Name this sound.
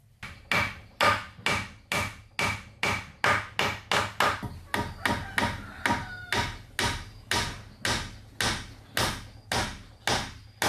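hammer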